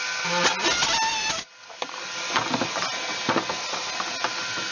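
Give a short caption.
Cordless drill/driver running in a few short bursts, driving screws into drywall, over the steady hum of a box fan.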